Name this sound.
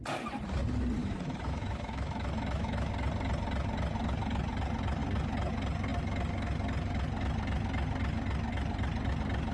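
diesel engine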